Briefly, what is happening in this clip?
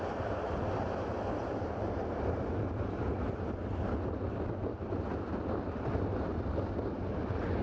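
Passenger train running at speed, heard from aboard.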